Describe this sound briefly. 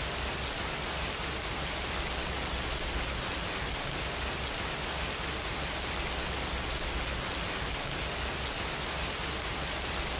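Steady rain falling, an even hiss of drops with a low rumble underneath.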